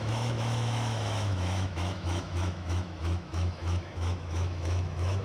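Pro stock pulling tractor's turbocharged diesel engine running, a steady low drone that after about a second and a half turns into a rhythmic womp-womp pulsing about three times a second.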